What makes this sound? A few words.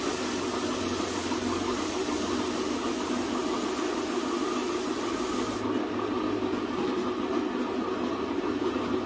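machine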